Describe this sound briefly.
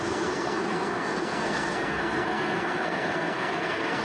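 NJ Transit Hudson-Bergen Light Rail Kinki Sharyo light rail car pulling into the station and coming to a stop.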